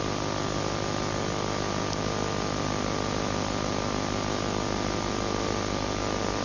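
Steady electrical hum with a layer of hiss, unchanging throughout; no other sound stands out.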